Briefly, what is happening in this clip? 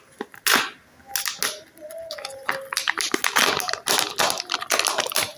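Plastic chocolate egg being handled and opened: crinkling and tearing of its plastic wrapper and foil seal, in several spells of rustling and clicks with short pauses between.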